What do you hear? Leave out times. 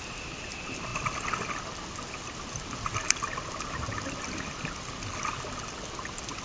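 Scuba diver breathing underwater.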